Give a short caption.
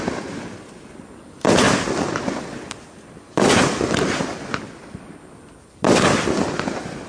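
A 30-shot consumer firework cake (Raccoon Fireworks Eagle Pride) firing.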